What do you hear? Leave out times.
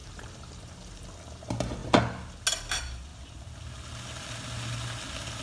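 Chicken curry simmering in a pan.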